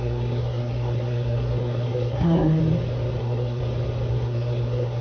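Steady low hum with an even hiss, the background of a small room; about halfway through, a short, wordless vocal murmur from a woman.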